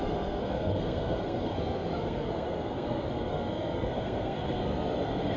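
Sea surf washing against the rocks: a steady rushing noise with no breaks.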